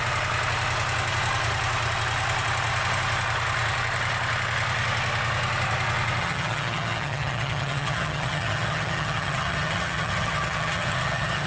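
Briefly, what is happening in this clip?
2016 Yamaha YZF-R1M's stock crossplane inline-four engine idling steadily.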